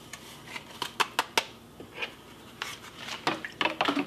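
A paper packet of gravy mix emptied into a glass measuring cup of water with a few scattered light clicks, then a metal spoon stirring in the glass, its clinks coming quicker and denser near the end.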